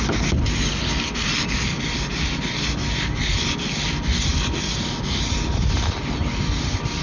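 Fine-grit sandpaper rubbed by hand in quick back-and-forth strokes over a freshly painted rubber roof molding, color sanding the paint smooth. A single sharp knock about half a second in.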